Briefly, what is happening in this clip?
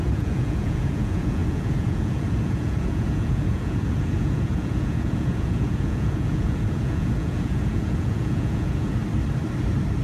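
Steady cabin noise of a Boeing 757-200 in flight on its descent, heard from a window seat beside the wing: a low, even rumble of the engines and the air rushing past the fuselage.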